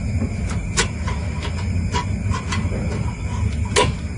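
Small spanner clicking against the clutch cable's clamp nut and lever while the nut is tightened: scattered light metal ticks, the sharpest about half a second in and again near the end, over a low steady hum.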